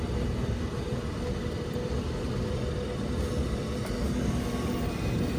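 Steady engine and road rumble of a tipper truck loaded with bricks, heard from inside the cab while it cruises.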